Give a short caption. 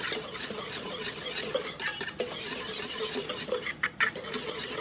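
Wire whisk stirring dry bread flour in a stainless steel bowl, a scratchy rustle with the wires scraping the metal.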